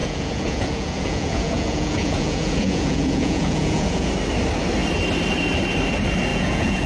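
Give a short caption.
Passenger train coaches rolling past close by: a steady rumble with the wheels clattering over the rail joints in a running clickety-clack.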